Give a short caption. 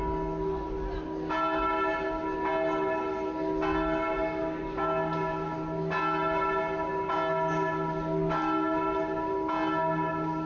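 Church tower bells ringing the noon peal.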